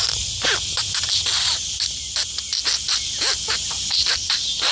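A steady, high outdoor insect chorus of chirring, with many short clicks and knocks through it, the loudest just before the end.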